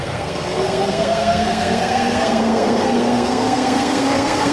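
JR East E231 series 800-subseries electric train accelerating away: the whine of its Mitsubishi IGBT VVVF inverter, the so-called 'ghost inverter', climbs steadily in pitch as several tones together. It gets louder about half a second in.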